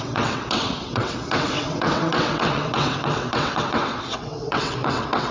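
Chalk tapping and scratching on a blackboard as short strokes of a chemical formula are written: an uneven run of sharp clicks, about three a second.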